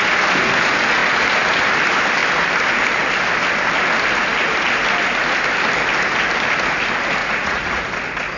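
Audience applauding, a dense, even clapping that dies away over the last second or so.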